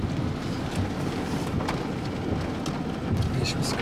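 Thunderstorm sounds: a steady low rumble with rain, and a few sharp ticks.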